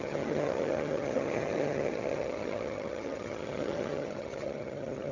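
Sea surf washing steadily on the shore.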